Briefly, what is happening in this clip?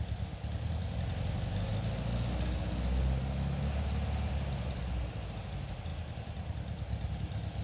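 Air-cooled VW flat-four engine with twin carburettors running near idle through a stainless-steel Abarth exhaust with quad tailpipes. Its low exhaust note swells and eases a few times.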